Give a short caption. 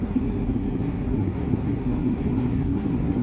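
A motor runs steadily with a low, fast-pulsing drone.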